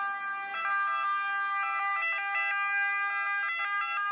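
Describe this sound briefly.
Several ambulance and emergency-car sirens sounding at once, their two-tone wails overlapping in a loud, steady chorus as the vehicles drive by in convoy.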